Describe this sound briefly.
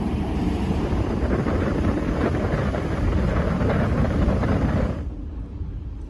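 Wind on the microphone and the low rumble of a passenger ferry under way, with the rush of its wake alongside.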